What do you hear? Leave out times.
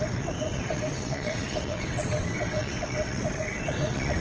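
Mountain stream rushing steadily over rocks, with forest songbirds singing over it.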